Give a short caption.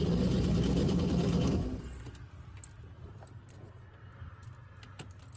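Classic VW Beetle's air-cooled flat-four being cranked on the starter.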